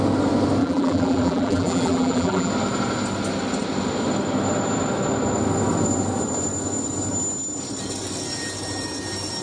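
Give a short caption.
Diesel freight locomotives, led by blue BNSF 2042, approaching and passing close by, their engines running with a steady low rumble that peaks as they go past.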